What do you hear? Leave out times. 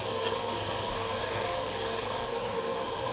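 Bench-top sander running steadily as the cut end of a 1/2-inch PVC pipe is sanded square and flat. A harsher hiss comes in for a couple of stretches.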